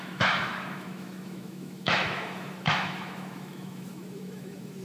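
Black-powder guns firing blanks in the reenacted battle: three sharp shots, each with an echoing tail, the second about a second and a half after the first and the third under a second after that.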